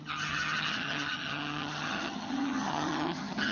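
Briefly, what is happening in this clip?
Toyota Supra Mk3 3.0 turbo and BMW E30 335 drag-race launch: engines revving at the line.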